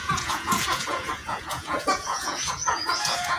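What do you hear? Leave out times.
Chickens clucking faintly, a scatter of short repeated calls.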